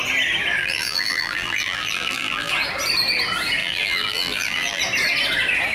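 Several caged white-rumped shamas (murai batu) singing at once: a dense, unbroken mix of loud whistled notes, quick chattering phrases and sliding calls.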